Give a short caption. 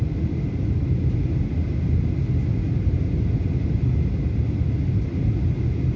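Steady low rumble of a jet airliner's cabin in flight during the descent, engine and airflow noise heard from a window seat, with a faint steady high whine over it.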